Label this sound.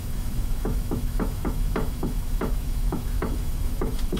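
motorcycle engine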